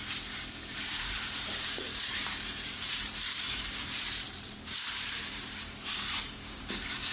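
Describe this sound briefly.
Thin plastic disposable glove crinkling and rustling in irregular bursts as a gloved hand squeezes portions of raw çiğ köfte paste.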